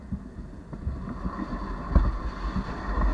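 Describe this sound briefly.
Freight cars rolling directly over the rails, heard from between them: a steady low rumble of steel wheels on the track.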